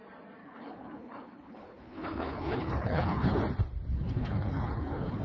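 Jet engine of an M-346 Bielik trainer growing louder as it comes in low over the runway, then a sudden bang about three and a half seconds in, followed by heavy continuing noise as the aircraft crashes and bursts into flames.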